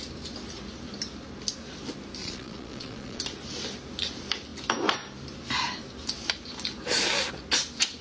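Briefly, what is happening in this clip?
Chopsticks and a spoon clicking and scraping against roasted beef marrow bones as the marrow is dug out, with a few short wet eating noises.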